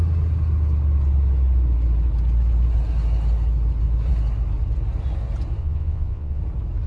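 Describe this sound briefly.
Engine and drivetrain rumble of a 1974 Ford F-250 pickup heard inside the cab while driving at low speed.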